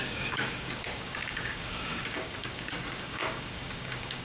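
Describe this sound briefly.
Scattered light metallic clicks and knocks as a ductile iron nut is handled in a milling-machine vise: lifted off a steel parallel, turned a quarter turn and set back down.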